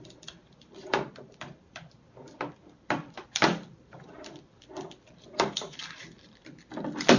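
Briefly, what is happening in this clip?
Hands handling a plastic toy broom and its packaging: irregular clicks, knocks and rustles of plastic.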